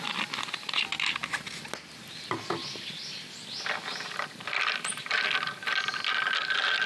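Soda water poured over ice in a thick glass highball mug, the bubbles fizzing and crackling in bursts, with a few sharp clicks of ice against the glass.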